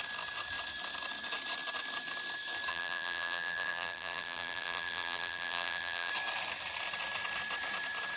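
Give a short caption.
Small battery motor and plastic gears of a Tomy tumble-train toy locomotive running weakly, a steady high whine over a fine rapid clatter. The owner takes the sound for a gear that is out of place or has come loose, the motor perhaps burned out.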